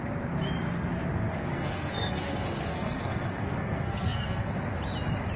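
Steady outdoor background noise with a few short, high bird chirps scattered through it.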